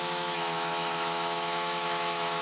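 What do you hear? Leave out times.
Portable band sawmill running.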